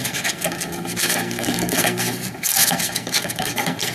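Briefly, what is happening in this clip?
Foam toy biplane parts being handled and fitted together: scattered light clicks and taps with soft rustling of foam and plastic.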